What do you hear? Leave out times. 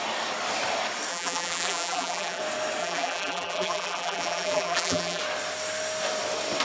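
Contempo G020-18 bagless cyclonic canister vacuum running on max: a steady motor whine with the clatter of small debris pieces being sucked up through the nozzle and hose.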